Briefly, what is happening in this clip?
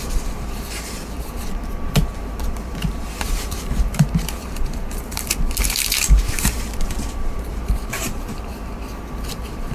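Stiff foil-bordered Topps Star Wars trading cards being flipped through by hand, sliding and clicking against each other.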